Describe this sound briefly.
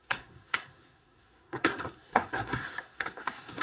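Plastic clicks and knocks from a Play-Doh Burger Builder press as its lever is pushed down onto the dough and lifted again.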